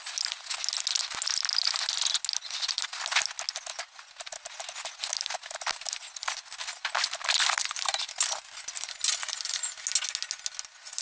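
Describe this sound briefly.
Handling noise on a phone's microphone: irregular rustling and crackling with scattered sharp clicks, coming and going in patches.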